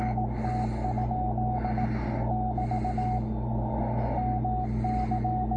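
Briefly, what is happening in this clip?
Morse code (CW) from a W1AW code-practice transmission on 80 meters, received on a Yaesu FTdx10 transceiver: a single steady pitched tone keyed in quick dots and dashes.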